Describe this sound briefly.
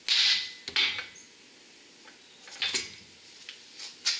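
Ball-peen hammer striking the steel yoke of a newly installed axle-shaft U-joint, metal on metal.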